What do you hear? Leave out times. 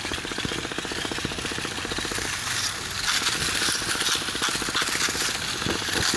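1:22-scale RC toy motorcycle's small electric motor and gears whirring with a fast rattle, and its plastic wheels running on rough pavement.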